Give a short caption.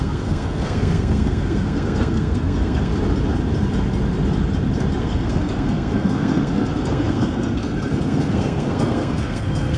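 Freight cars of a Canadian National train rolling past a grade crossing: a heavy, steady rumble of steel wheels on rail with clattering over the joints.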